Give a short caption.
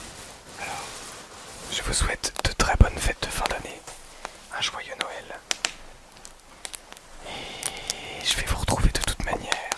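Soft whispering close to the microphones, mixed with crackly rustling of cloth being handled right against the mic.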